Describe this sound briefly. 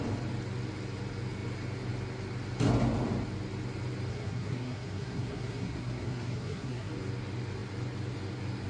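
Steady hum of an induction cooktop running under the pan, with a few knocks of a spatula against the pan as the gravy is stirred.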